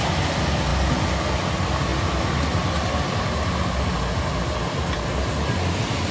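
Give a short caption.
Vehicle engines on a steep mountain road.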